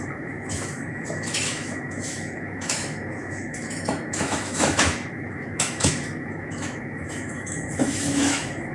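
Household objects being handled and moved about: irregular rustling, light clattering and a few sharp clicks, busiest in the middle and near the end, over a faint steady high whine.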